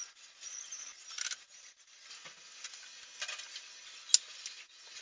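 Sheets of filo pastry rustling and crinkling faintly as they are laid and smoothed into a glass baking dish, with one sharp tick about four seconds in.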